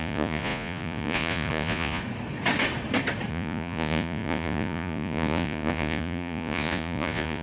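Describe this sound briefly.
Moving train's wheels clattering over rail joints.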